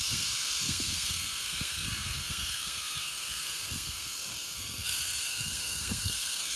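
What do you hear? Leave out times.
Steam locomotive starting away with its train, steam hissing steadily from the open cylinder drain cocks, over an uneven low rumble.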